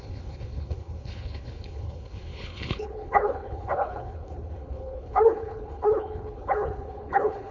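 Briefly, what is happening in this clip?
A coonhound barking over and over.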